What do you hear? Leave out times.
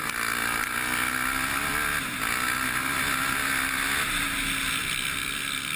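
Motocross bike's engine under hard riding, heard from a camera mounted on the bike: the revs climb and drop again and again as the rider accelerates and shifts, over a constant rush of noise.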